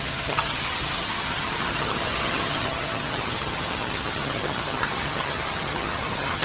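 A steady, even rushing noise, with a few faint clicks and a low hum coming in near the end.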